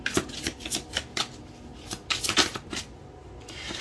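A tarot deck being shuffled by hand: a run of soft, irregular card flicks in two bunches, the second about two seconds in.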